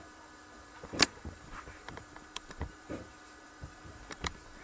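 Irregular sharp knocks and clicks over a faint steady hum, the sharpest knock about a second in.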